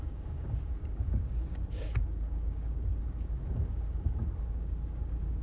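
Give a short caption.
Steady low rumble inside a stationary vehicle's cabin, with rain on the windshield and the wipers sweeping across the wet glass.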